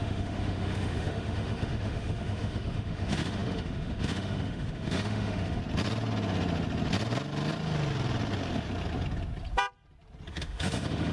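Ford Explorer engine revving hard as the rear tires spin on gravel in a smoky burnout, the engine note rising and falling. Near the end the sound drops out suddenly for about a second.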